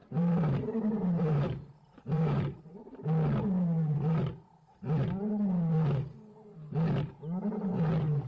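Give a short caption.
Lioness roaring in a long bout.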